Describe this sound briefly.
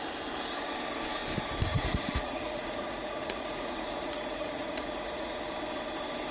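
Harbor Freight mini lathe running at a steady set speed, its motor and drive giving an even whine with several steady tones.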